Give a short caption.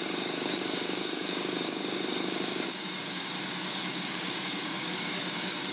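Single-cylinder four-stroke engine converted to run on steam, running steadily and belt-driving an induction motor, with steam hissing from its exhaust.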